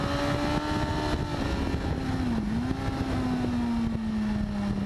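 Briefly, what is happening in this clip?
Sport motorcycle engine running hard at track speed, heard from a camera mounted on the bike over a constant rush of noise.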